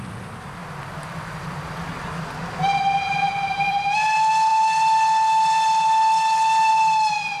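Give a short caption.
Passing railway coaches rolling away, their wheel-on-rail noise fading.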